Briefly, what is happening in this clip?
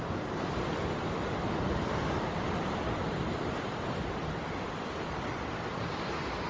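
Ocean surf: small waves breaking among rocks and washing up a sandy shore in a steady, continuous wash.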